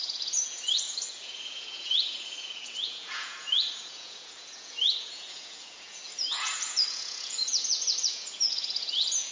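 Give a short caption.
Songbirds chirping: many short, high whistled notes sweeping up or down, with rapid trills and a few louder, harsher calls.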